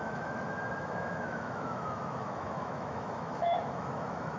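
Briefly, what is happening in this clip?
An emergency vehicle's siren wailing, its pitch sliding slowly down, up, holding.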